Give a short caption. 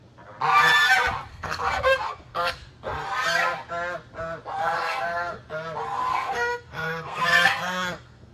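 Domestic geese honking.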